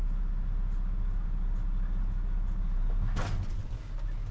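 Mack Anthem semi truck's diesel engine running steadily, heard from inside the cab. About three and a half seconds in there is a short hiss of released air.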